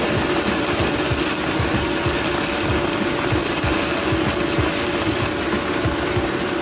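Electric welding arc crackling and buzzing steadily as a bead is laid.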